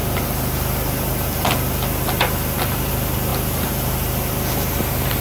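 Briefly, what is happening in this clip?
Steady low mechanical hum, with a few scattered light clicks and taps from handling at the plastic dryer vent hood.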